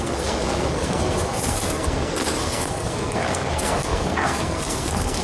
Musapstan Forest Park, Zadar, Croatia
I walk through the woods with my family
Zadarska županija, Hrvatska